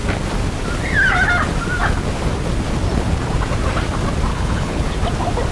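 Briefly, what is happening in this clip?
Domestic chickens clucking as a flock forages.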